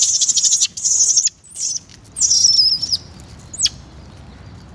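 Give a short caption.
A troop of macaques feeding together: scattered short, high-pitched squeaks and chirps over a steady outdoor background.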